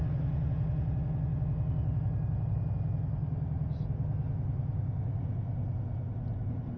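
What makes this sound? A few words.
truck engine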